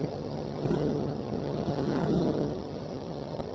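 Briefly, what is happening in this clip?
A steady hiss of room noise, with a few short knocks and scrapes as a marker draws lines on a whiteboard.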